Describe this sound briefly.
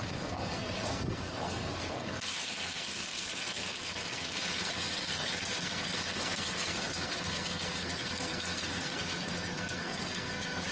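A continuous drum nut-roasting line with a fan-cooled conveyor belt running: a steady mechanical whir and hum with a constant motor whine.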